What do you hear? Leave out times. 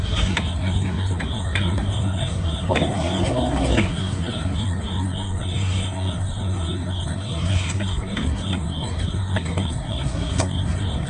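Crickets chirping in a steady, fast-pulsing trill, over a steady low hum.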